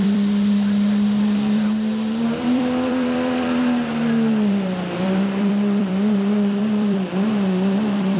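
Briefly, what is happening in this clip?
Dodge Ram's Cummins 5.9 inline-six diesel running flat out under load while pulling a sled.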